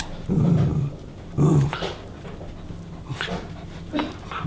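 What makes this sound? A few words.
dog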